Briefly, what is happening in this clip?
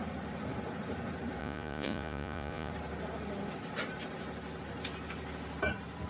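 Lathe running with a cast iron truck brake drum in its chuck.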